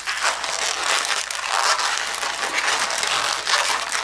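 Inflated latex twisting balloon squeaking and rubbing under the fingers as its bubbles are twisted and pinched, in an irregular scratchy stream.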